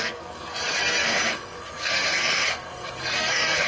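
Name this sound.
thread chaser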